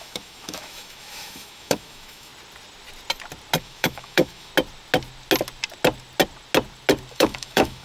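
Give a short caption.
Large knife chopping and splitting a strip of bamboo held against a wooden block, shaping a bamboo spoon.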